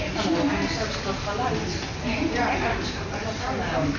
Kleiweg, Rotterdam, Netherlands - Sint Franciscus
Recorded inside Sint Franciscus Hospital using Soundman binaural microphones
Zuid-Holland, Nederland, 9 August 2022, 15:00